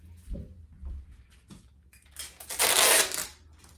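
Tape being pulled off a roll in a small dispenser box: a harsh, ripping rasp about a second long, a little past halfway, after a few light taps and clicks of handling.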